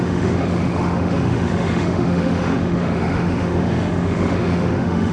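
A steady, unchanging low engine hum with a constant drone under an even background noise.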